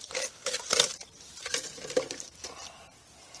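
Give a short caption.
Wooden stick stirring Quikrete sand topping mix into water in a plastic coffee can: irregular scraping and stirring strokes as the dry cement is worked into the water.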